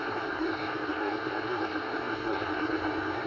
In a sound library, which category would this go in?
Sound effects > Objects / House appliances